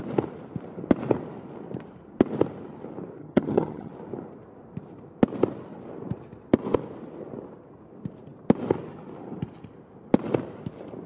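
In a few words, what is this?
fireworks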